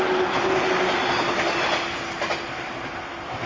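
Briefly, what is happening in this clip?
A level-crossing warning bell ringing steadily as an electric train rolls past.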